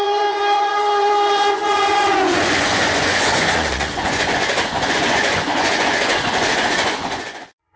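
Oncoming train passing close alongside, heard from the open door of a moving train: its locomotive horn sounds a steady chord that drops in pitch as it goes by, about two seconds in. The rush and rattle of its coaches passing follows, and the sound cuts off suddenly near the end.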